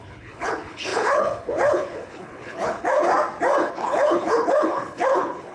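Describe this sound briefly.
A dog barking repeatedly, in runs of quick barks with short pauses between them.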